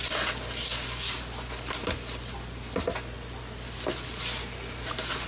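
Canvas spinner coming to a stop after spinning an acrylic pour painting: a handful of light, irregular clicks and taps as it winds down.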